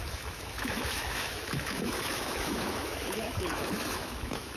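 Steady low wind and sea noise on the microphone, with a few faint, brief snatches of voices.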